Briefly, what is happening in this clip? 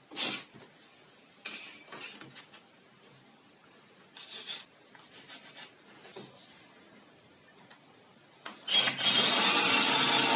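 Short pencil scratches and the knocks of tools being handled on a laminated board tabletop.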